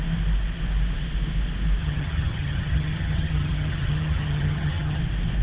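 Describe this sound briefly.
Motorcycle cruising at a steady road speed, recorded from a camera mounted on the bike: a constant engine drone mixed with heavy wind rush on the microphone, with no change in pace.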